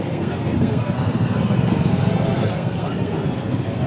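Outboard motor on an inflatable rescue boat running with a steady low rumble, with people's voices mixed in.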